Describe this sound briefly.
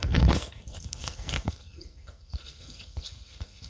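Rustling and scraping on a cardboard box as a kitten moves about inside it.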